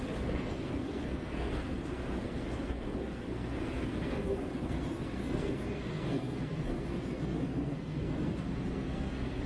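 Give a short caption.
Cabin noise inside a KiHa 40 diesel railcar under way: the underfloor diesel engine and the wheels on the rails make a steady, loud drone, with faint scattered clicks.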